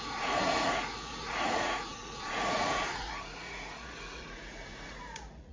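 Hand-held hair dryer blowing on high with a thin steady whine, swelling and fading about once a second. It heats self-adhesive wallpaper on a cabinet door to soften the glue so the paper can be peeled off. The airflow weakens after about halfway, and near the end a click is followed by a sharp drop in sound.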